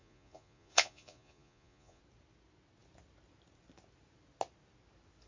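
Sharp clicks of a plastic gachapon capsule being twisted and pried at by hand to open its two halves. There is one loud click about a second in, two more toward the end, and faint clicks in between.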